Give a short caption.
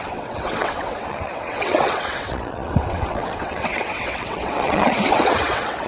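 Small sea waves breaking and washing over a pebble beach, swelling and fading several times.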